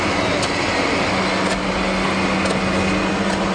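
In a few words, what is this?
construction machinery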